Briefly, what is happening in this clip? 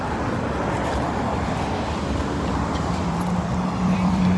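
A car passing close by.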